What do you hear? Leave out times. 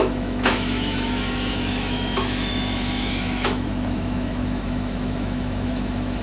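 A steady low hum with a handful of sharp clicks and knocks from grooming tools being handled and set down on the grooming table.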